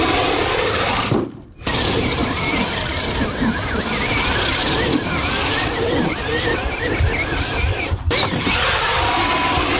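R/C monster truck motor and drivetrain whining, the pitch rising and falling as the truck is throttled up and down. The sound breaks off briefly a few times.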